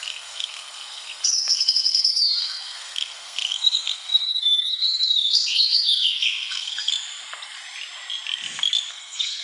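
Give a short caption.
Wild birds calling and singing in a field recording of forest ambience, over a steady background hiss. Several different whistles, chirps and short trills overlap.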